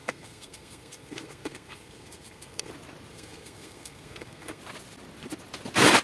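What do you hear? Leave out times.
Hands pressing and spreading damp coconut coir in a plastic tub, soft patting and rustling.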